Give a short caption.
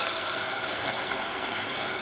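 Chopped onion and carrots sizzling in oil in a stainless steel pot, stirred with a wooden spatula, with sharp clicks of utensils against the pot.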